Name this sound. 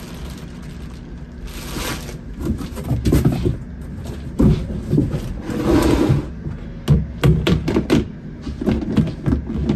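plastic bin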